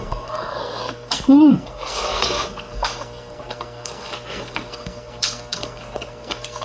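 Chopsticks and spoons clicking and tapping against ceramic bowls and plates during a meal, in scattered short knocks. About one and a half seconds in there is a brief vocal sound from one of the diners, the loudest moment.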